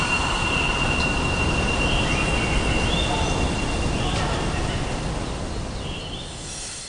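Inline skates on 80 mm wheels rolling along an asphalt path, a steady rushing noise with wind on a microphone held low by the wheels. A bird gives a few short rising chirps throughout, and everything cuts off suddenly near the end.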